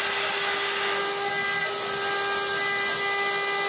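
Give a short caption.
OMNI CNC router spindle running at high speed, a steady high whine over a hiss, as its small bit cuts through paperboard.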